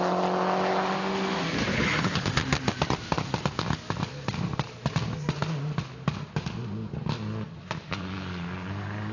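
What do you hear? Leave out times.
A rally car's engine runs at high revs.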